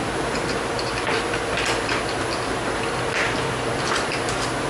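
Metal fork clicking and scraping against a clear serving dish as loaded nachos are picked up: scattered small clicks, the loudest about three seconds in.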